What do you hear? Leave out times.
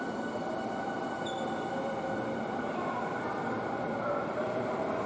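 Eight-car subway train pulling away from an underground platform and picking up speed. A steady rumble of wheels on rail carries several whining tones that climb slowly in pitch as it accelerates.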